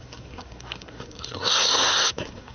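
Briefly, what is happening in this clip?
Close-up eating sounds: chewing spicy stir-fried ramen noodles and chewy rice cakes.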